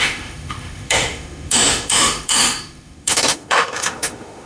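Hammer blows on a steel bar, bending the steel lever piece clamped in a bench vise down: four ringing metal strikes about half a second apart, then a quick run of lighter, sharp clicks.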